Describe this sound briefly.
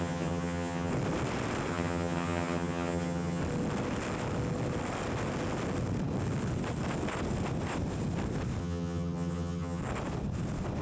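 Steady wind rush on the microphone over the running engine and road noise of a moving motorcycle.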